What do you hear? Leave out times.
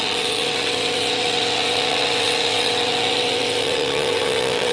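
A motor running steadily at a constant speed, a humming drone with a hiss over it.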